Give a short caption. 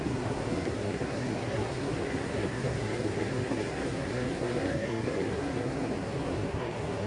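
Steady rushing of flowing river water, downstream of a weir.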